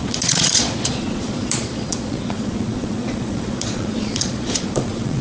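Soroban abacus beads clicking as they are flicked with the fingers: a quick run of clicks about half a second in, then scattered single clicks. A short low hum near the end.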